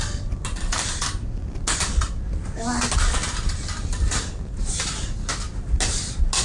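A rapid, irregular run of sharp clacks and hits, about two or three a second.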